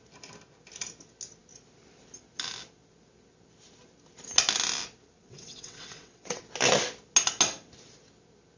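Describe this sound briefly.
Scattered clicks, taps and rattles of plastic and metal plumbing parts being handled and set down on a granite countertop: a corrugated flexible drain hose worked at a garbage disposal's outlet, rubber washers and small screws.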